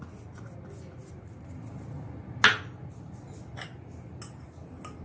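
A small ceramic bowl knocks once against a hard surface about halfway through as cornflour is tipped onto mushroom pieces in a plastic mixing bowl. Soft sounds of hands handling the floury mix and a few light taps follow near the end.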